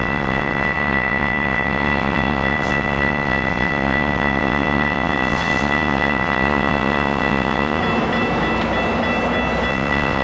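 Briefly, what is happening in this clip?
Metra bilevel commuter train rolling past with a steady rumble of wheels on rail and a steady high-pitched squeal.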